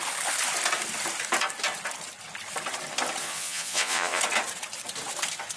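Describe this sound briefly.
Water splashing and pouring as a hoop trap net holding thrashing fish is hauled up out of the lake and into a boat, with irregular knocks and rattles of the net's hoops and mesh against the hull.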